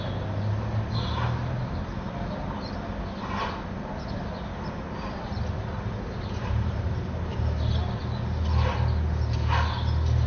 Strada Gorăslău, Sibiu, Romania - Spring cleaning
In the courtyard outside the buildings, a man is beating the dust out of a rug.